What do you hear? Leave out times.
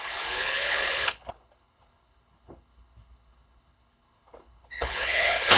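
Cordless electric screwdriver running in two bursts.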